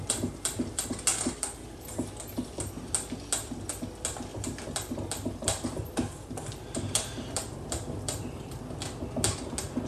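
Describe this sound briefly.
Wire whisk clicking rapidly against a stainless steel bowl as a thick egg-white and coconut-flour batter is whisked.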